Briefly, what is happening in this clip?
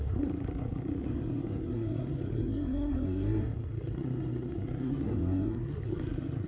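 Crossfire HJ250 dirt bike's engine running at a low, steady pace, its note wavering a little with the throttle, while the bike clatters over loose rocks.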